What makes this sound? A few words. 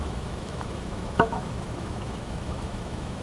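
walking stick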